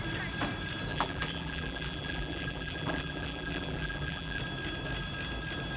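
TEM2 shunting diesel locomotive at close range, its diesel engine running with a steady low rumble and a steady high whine as it moves slowly alongside. A few sharp clicks from the running gear come about half a second in and again about two and a half seconds in.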